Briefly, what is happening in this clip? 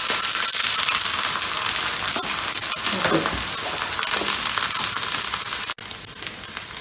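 Rice-flour vegetable roti sizzling and crackling in oil on a hot tawa.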